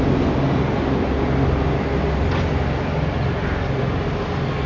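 Steady low hum and rumble of a running motor; its deepest tones fade somewhat about halfway through.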